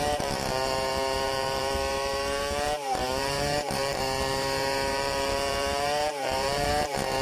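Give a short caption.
Two-stroke chainsaw running at full throttle as it rips lengthwise down a log in a freehand cut.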